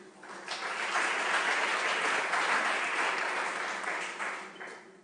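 Audience applauding: the clapping builds up about half a second in, holds steady, then fades away near the end.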